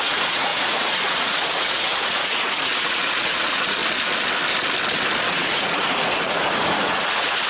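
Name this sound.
rain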